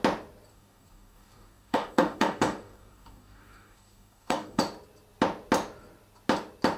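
A mallet striking a small metal punch held against a sprocket nut's lock tab washer, about a dozen sharp metallic taps in short groups of two or three. The taps are flattening the bent-up tab so the front sprocket nut can be undone.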